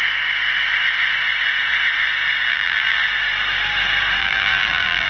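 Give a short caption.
Steady mechanical whirring from an OO gauge model train on the layout.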